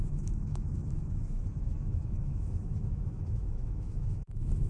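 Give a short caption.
Steady low rumble of road and engine noise inside a moving car's cabin.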